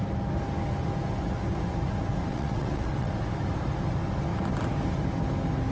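Interior running noise of a Queensland Rail NGR (New Generation Rollingstock) electric train in motion: a steady low rumble with a faint steady whine above it.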